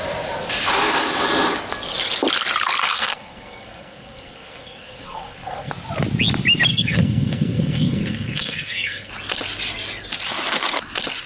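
Water splashing and dripping at first, then a few bird chirps and footsteps crunching on dry dirt. Near the end, a few sharp snips of scissors cutting through leaf stems.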